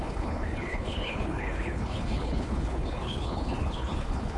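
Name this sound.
bird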